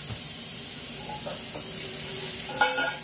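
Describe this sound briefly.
Kitchen tap running into a stainless steel sink, a steady rush of water.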